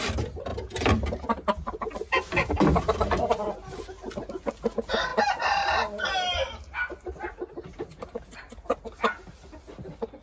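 Shamo game rooster crowing once, a pitched crow of about a second and a half starting about five seconds in, with clucking. Before it come several sharp knocks and scuffles, and softer short calls and clicks follow.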